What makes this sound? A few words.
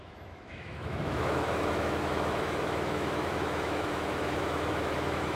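embroidery machine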